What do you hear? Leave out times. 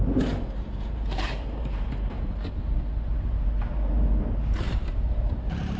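Shovels scraping and dumping fill into a trench.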